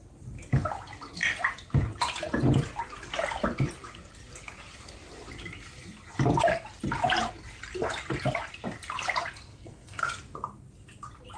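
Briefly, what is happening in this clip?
Liquid sloshing and splashing in a plastic bowl as a wooden spoon stirs lemon juice, with irregular light knocks and scrapes of the spoon and a plastic yogurt pot against the bowl.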